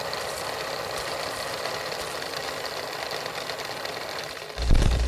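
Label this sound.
static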